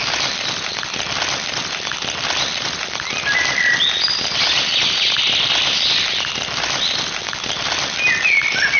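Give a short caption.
Small birds chirping in short calls over a steady outdoor hiss.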